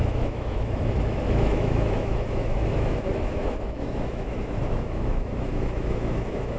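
Bajaj Pulsar NS200's single-cylinder engine running under way in traffic, mixed with steady road and wind noise.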